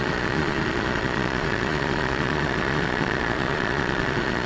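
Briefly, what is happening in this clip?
Yamaha superbike's inline-four engine running at a steady, unchanging pitch, heard from on board the bike.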